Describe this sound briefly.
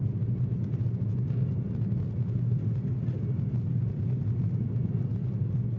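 Steady low rumble of airliner cabin noise, engines and rushing air heard from inside the cabin, during the approach descent.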